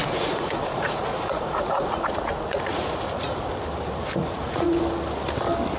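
A 1956 Packard 374 V8 being turned over by hand with a wrench on the crankshaft bolt, giving irregular sharp clicks and ticks. The owner first takes the noise for a valve problem, then traces it to oil squirting out of a cylinder.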